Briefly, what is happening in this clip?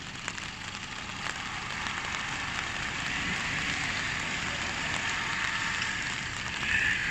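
Steady hiss of rain falling, mixed with the swish of tyres on the wet road, swelling several times as racing bicycles and a team car pass close by, with scattered small crackles.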